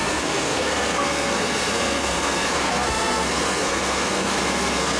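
Steady rustling hiss of a cat's fur and face brushing and pressing against the camera microphone, with a couple of faint short tones about a second and three seconds in.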